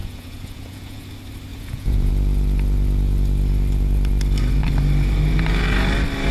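Land Rover Discovery's V8 engine labouring up a slippery rocky climb. It runs quietly at first, then gets much louder about one and a half seconds in. In the second half the revs rise and fall and a few sharp knocks come from the wheels and rocks.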